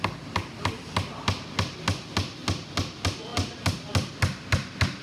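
Hammer driving a 2-inch nail into the wooden baseboard of a drawer, with quick, evenly spaced taps at about three strikes a second.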